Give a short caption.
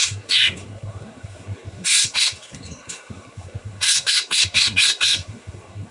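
Blue-winged leafbird (cucak cungkok) giving loud, harsh rasping calls in quick clusters of two to six short notes, with short pauses between the clusters.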